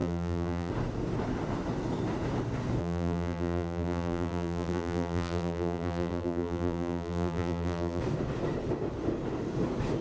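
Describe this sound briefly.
Budd R32 subway train passing through the station: a steady rumble of wheels on rail, with runs of sharp clicks as the wheels cross rail joints.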